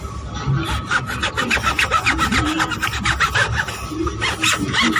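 Cloth rubbed hard and fast back and forth on a rubber tyre sidewall, wiping off spray paint: a quick run of scratchy rubbing strokes, several a second, starting about a second in.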